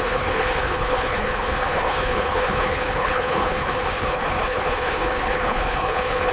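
Steady hiss with a constant electrical hum, unchanging throughout.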